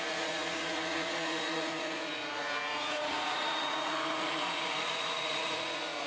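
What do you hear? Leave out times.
Craftsman benchtop thickness planer running and planing a 2x10 board: a steady high motor whine over the hiss of the cutter head shaving wood. The pitch shifts and dips briefly several times.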